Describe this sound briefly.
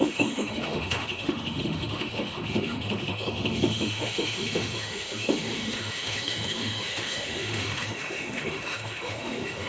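Metal lathe running and turning a bevel pinion blank, with the cutting tool working the spinning workpiece and curled chips rattling and clicking against the tool post, over the steady hum of the machine.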